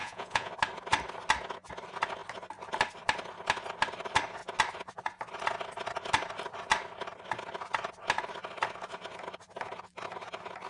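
Cleaver blade knocking repeatedly on a wooden cutting board as garlic is minced: a quick, irregular run of sharp chops.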